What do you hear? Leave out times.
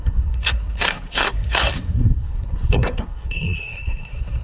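Cordless drill-driver tightening a battery terminal nut in a few short, quick bursts over a low motor run, with small clicks of the tool on the terminal before it starts.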